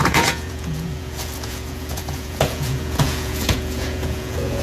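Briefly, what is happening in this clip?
A few sharp clicks and knocks.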